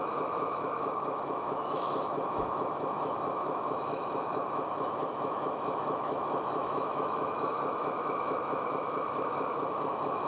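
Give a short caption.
Radio-controlled scale construction models running with a steady mechanical drone and whine.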